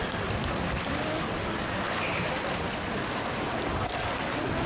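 Oars of a wooden replica Roman rowing ship working the canal water: a steady wash of water with a few faint knocks. Wind rumbles on the microphone underneath.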